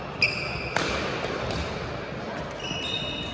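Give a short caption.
Badminton rally.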